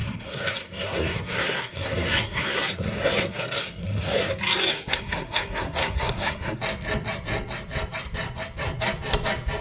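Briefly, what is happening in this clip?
Hand files rasping on the rough, sandblasted cast-metal body of an antique tap wrench held in a vise, a round file worked into an opening and a flat file along an arm.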